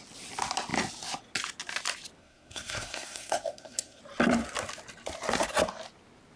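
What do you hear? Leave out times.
Wax-paper trading-card packs from a 1981 Topps Football box crinkling and rustling as they are handled, lifted out of the box and stacked.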